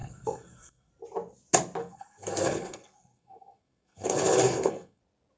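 Electric sewing machine stitching in two short runs, about two and four seconds in. Before them come light clicks and fabric handling, with one sharp click about one and a half seconds in.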